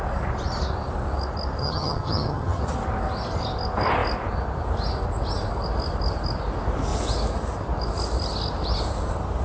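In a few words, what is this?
cricket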